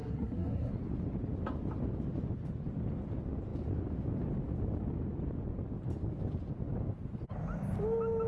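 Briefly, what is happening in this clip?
Wind buffeting the microphone, a steady low rumble throughout.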